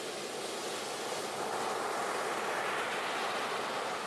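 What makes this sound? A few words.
sea waves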